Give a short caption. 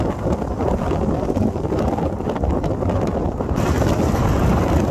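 Wind rushing hard over the microphone of a camera riding on a moving motorcycle.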